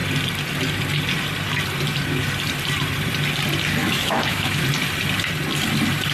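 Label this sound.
water tap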